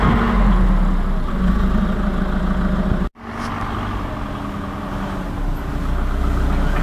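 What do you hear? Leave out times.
Diesel engine of a Merlo 37.10 telehandler running, its revs rising and falling as the machine drives and works.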